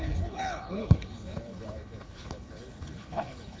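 A football kicked once, a single sharp thud about a second in, with faint shouting of players on the pitch around it.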